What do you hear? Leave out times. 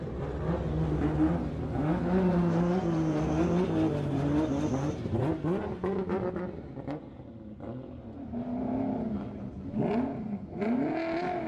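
Drift car engines idling and revving in turn as the cars move slowly off, the pitch rising and falling with each throttle blip.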